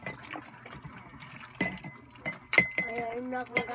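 Snack packages and containers being handled: sharp clinks and knocks, the loudest about two and three seconds in, with a high voice-like sound from about three seconds.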